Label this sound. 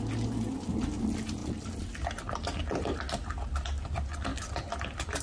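kitchen utensils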